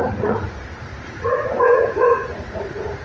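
Dog barking: a loud burst of deep barks at the start, then a quick run of short, higher-pitched barks about a second in.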